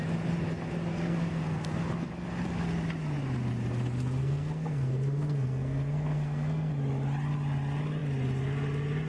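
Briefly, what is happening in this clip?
Hummer H2's V8 engine working hard under load as the truck powers up a slippery mud hill.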